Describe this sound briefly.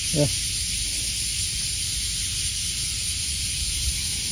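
Steady high-pitched hiss over a low rumble.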